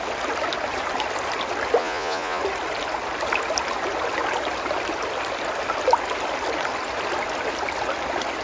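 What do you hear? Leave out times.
Small rocky brook babbling: a steady rush of running water over low stones, with a few brief splashes standing out.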